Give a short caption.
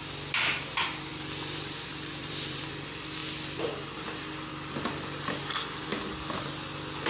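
Shredded chicken filling with corn and tomato paste sizzling in a metal pot while a wooden spoon stirs and scrapes it, with frequent sharp knocks of the spoon against the pot. The filling is being cooked down until dry.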